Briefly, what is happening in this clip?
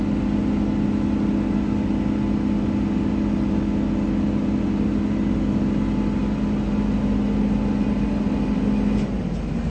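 Sumitomo SP-110 crawler pile driver's diesel engine running steadily at working speed as the machine lowers its leader mast.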